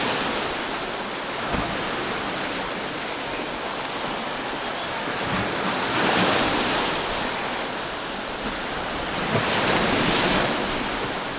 Avinguda del Pantà, Sueca, Valencia, España - Mi Perelló
Grabación en la zona de la entrada al puerto en El Perelló en una zona rocosa cerca de unos faros mientras comenzaba a atardecer.
Comunitat Valenciana, España, 17 August 2020